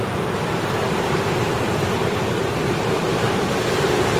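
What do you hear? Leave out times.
Choppy current of the Columbia River rushing and breaking in small waves against a pebble shore: a steady, loud wash of water noise with slight swells.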